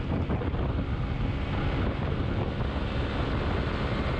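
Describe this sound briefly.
Yamaha NMax scooter's single-cylinder engine pulling at road speed.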